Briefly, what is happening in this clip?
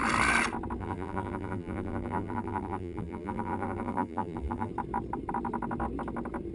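Electric drive motor of a radio-controlled Coast Guard 47 model boat, heard from the boat's own onboard camera.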